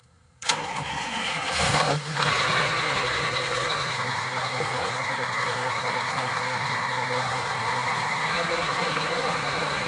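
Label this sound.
diesel engine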